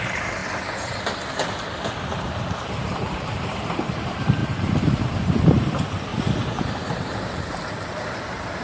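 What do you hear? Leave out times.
A car driving along a wet, uneven road: steady road and engine noise with several sharp thumps as it goes over bumps.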